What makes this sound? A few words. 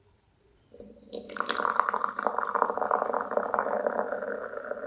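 soda can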